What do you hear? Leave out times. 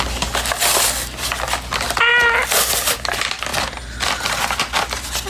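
Crinkly packaging being torn open and rustled by hand: irregular crackling and tearing, with louder bursts now and then.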